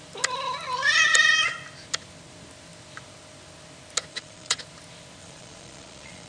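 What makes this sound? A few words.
cat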